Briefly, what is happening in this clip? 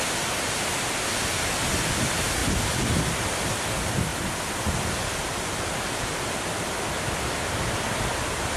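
Strong to stormy wind gusts rushing through the leaves of tall trees, with wind buffeting the microphone.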